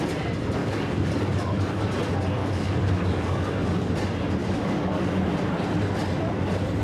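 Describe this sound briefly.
Tram running along its track, heard from inside the car: a steady motor and rolling hum with the clickety-clack of wheels over rail joints.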